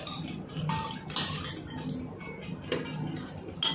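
A few light clinks of a metal spoon against dishes while eating, about four spread out, the sharpest near the end.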